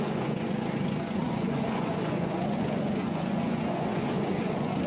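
Motorcycle engine running steadily at speed as the bike circles the vertical wooden wall of a wall-of-death drum, loud and continuous.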